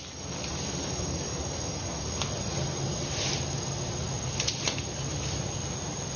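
Insects droning in a steady high-pitched chorus, with a few faint clicks partway through.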